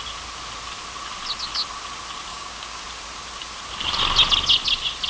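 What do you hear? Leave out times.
A flock of common redpolls calling in quick runs of high, dry chirps.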